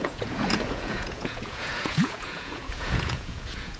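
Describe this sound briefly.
Kayak paddling: paddle strokes and water splashing around the hull, with wind on the microphone.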